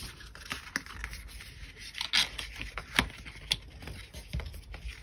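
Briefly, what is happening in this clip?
Cardstock being folded and creased by hand along its pre-scored lines: paper rubbing and scraping.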